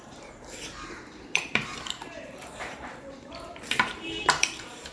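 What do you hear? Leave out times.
Close-up mouth sounds of someone eating mutton curry and rice by hand: chewing and wet lip smacks, with several sharp clicks.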